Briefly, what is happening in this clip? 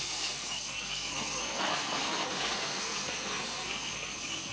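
A steady chorus of tropical forest insects, a continuous pulsing buzz, with a few scattered animal calls.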